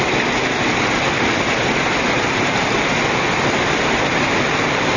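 Heavy tropical rain pouring down, a loud steady hiss with no let-up.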